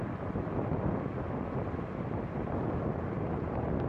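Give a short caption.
Wind rushing over the microphone of a camera on the roof of a moving car, with the car's tyre and road noise underneath: a steady, dense rush.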